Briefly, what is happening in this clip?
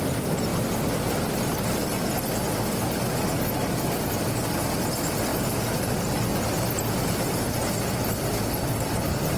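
Combine harvester with a corn head running with its machinery going.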